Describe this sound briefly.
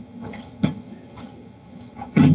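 Hands squishing and kneading wet white slime mixture in a plastic bowl, in irregular squelches.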